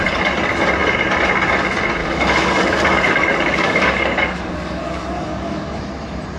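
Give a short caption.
Steady mechanical noise with several high whining tones over a hiss.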